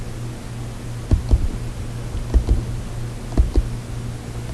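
Computer mouse clicking: several short clicks, mostly in close pairs, over a faint low steady hum.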